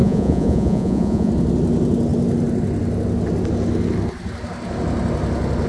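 Rolls-Royce C6T six-cylinder turbocharged diesel engine of a 260 kVA generator set running at a steady speed, a continuous even drone. The level dips briefly a little before four and a half seconds in, then comes back.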